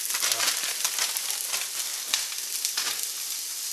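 Chopped garlic and sliced onions sizzling in hot olive oil in a frying pan, with a dense crackle of many small pops.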